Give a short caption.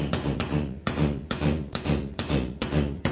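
Hammer striking a steel pry bar wedged against a glued corner support block in a wooden chair frame, driving it in to loosen the block. One strike.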